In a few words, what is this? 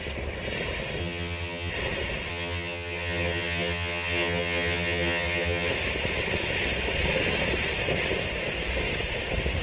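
firework fountain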